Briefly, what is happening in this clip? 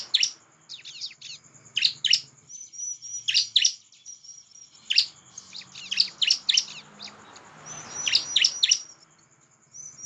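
Bar-winged prinia (ciblek) singing.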